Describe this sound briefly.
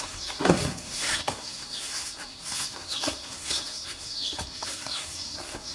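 Small birds chirping again and again in short falling notes, over scattered knocks and rustles of corrugated cardboard being bent over a table edge.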